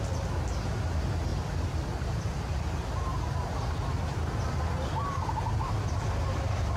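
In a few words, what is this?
bird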